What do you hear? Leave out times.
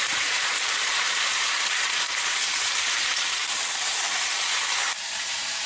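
Chopped pork sizzling in a hot iron wok, a loud steady hiss just after the raw meat has gone in.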